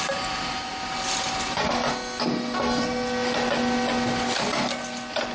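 SYP4506 rice cake popping machine running, puffing black rice: a steady mechanical hum with a string of sharp pops and clacks as the hot mould presses and releases. A lower steady tone joins the hum about two seconds in.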